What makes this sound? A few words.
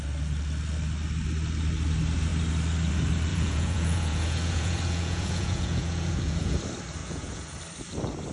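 tractor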